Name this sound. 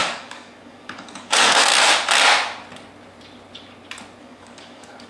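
impact wrench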